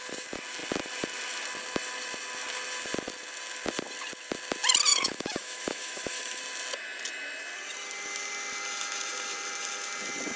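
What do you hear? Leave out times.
Stick (arc) welding on a thick steel pipe.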